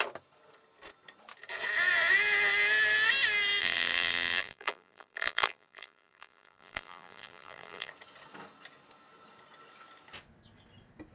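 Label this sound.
power tools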